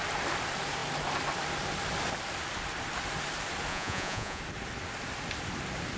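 Wind buffeting the microphone over the steady rush of sea water along a sailing yacht under way.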